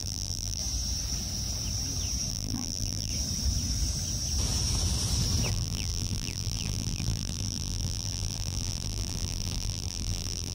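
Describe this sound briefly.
Outdoor insect chorus.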